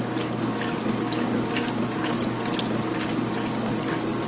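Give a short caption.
2016 Speed Queen top-load washing machine agitating a load of towels: the motor and transmission run with a steady mechanical hum while the water churns and sloshes, with frequent small clicks and splashes.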